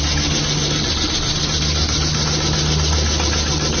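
Small model wobbler steam engine running on compressed air, its oscillating cylinder puffing exhaust in a fast, even rhythm, with a low hum underneath.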